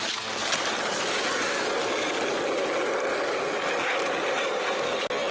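Skateboard wheels rolling over rough asphalt, heard close up: a loud, steady rolling rumble.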